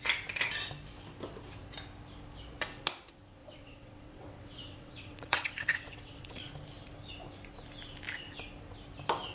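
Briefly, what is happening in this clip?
Scattered small taps, clicks and scrapes of a metal spoon and eggshells against a plastic mixing bowl as powder is spooned into flour and eggs are cracked in, over a faint steady hum.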